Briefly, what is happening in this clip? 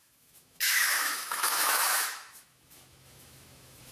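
A hand float scraping across a fresh skim coat of thinset mortar on a concrete floor.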